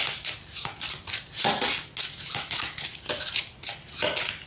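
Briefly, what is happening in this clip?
A deck of sleeved game cards being shuffled overhand by hand: a rapid, irregular run of light clicks and flicks as the cards slide and drop against one another.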